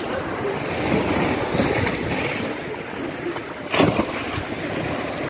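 Choppy sea water washing and lapping close by, with wind buffeting the microphone. There is a brief loud bump about four seconds in.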